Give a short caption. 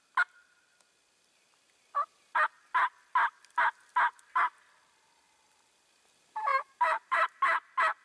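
Turkey yelps.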